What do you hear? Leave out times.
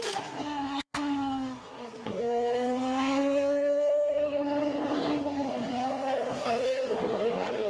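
Renault V10 of a Ligier JS37 Formula One car at racing revs, its pitch repeatedly climbing and dropping as the car accelerates and slows through corners.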